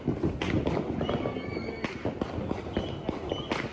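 Fireworks going off: a dense, irregular string of sharp pops and crackles, with a few louder bangs about every second and a half.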